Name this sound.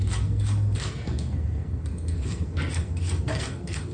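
vegetable peeler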